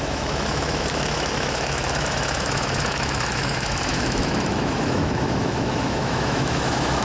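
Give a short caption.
Motor vehicle engine running at low speed while driving, a steady low hum with road and wind noise over it.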